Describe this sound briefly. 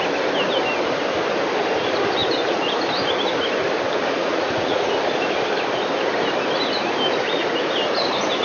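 Steady rush of flowing river water, with small birds chirping now and then over it.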